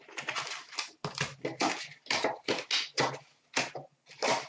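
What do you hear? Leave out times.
Hands opening a box of 2015-16 Upper Deck SP Authentic hockey cards and handling its foil packs.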